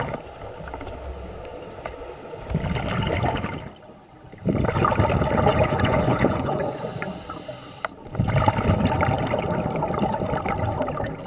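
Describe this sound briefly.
Scuba diver's breathing underwater through a regulator.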